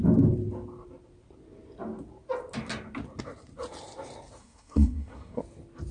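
Labrador retriever whining in short, pitched bursts, eager to get into a tub of water to swim.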